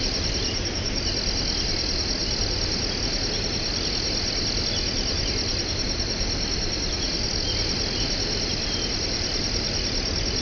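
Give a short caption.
Steady high-pitched chorus of crickets trilling together.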